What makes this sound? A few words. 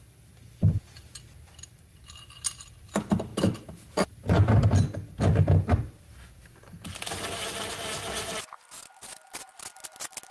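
impact driver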